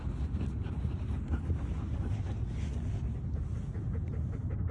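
Dog panting and scrabbling in sand, its nose down a hole after its buried ball, with scratchy sand-scraping sounds throughout.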